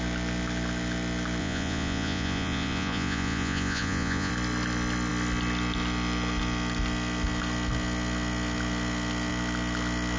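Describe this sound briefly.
illy Y3.2 iperEspresso capsule coffee machine brewing: its pump runs with a steady hum while coffee pours into a glass mug.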